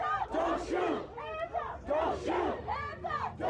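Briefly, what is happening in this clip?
Road and engine noise heard from inside a moving car.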